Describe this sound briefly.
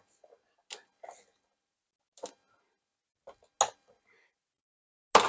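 Sizzix Big Shot die-cutting machine cranked slowly by hand, pressing an embossing folder between acrylic plates through its rollers: scattered faint clicks and creaks.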